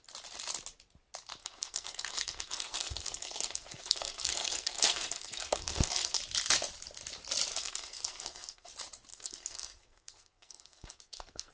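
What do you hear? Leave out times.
Paper rustling and crinkling as a printed booklet manual and leaflets are handled and opened, in bouts with brief pauses.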